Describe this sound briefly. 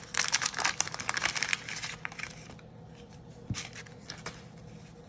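A 1987 Topps wax-paper pack wrapper being torn open and crinkled by hand.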